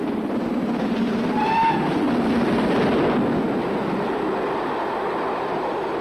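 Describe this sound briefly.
BR Standard Class 4 2-6-4 tank steam locomotive hauling a passenger train, a steady rumble growing as it approaches and passes close by.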